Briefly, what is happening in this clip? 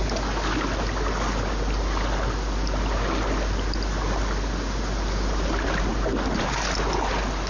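Shallow river water running over stones, a steady rushing, with scattered small clicks on top.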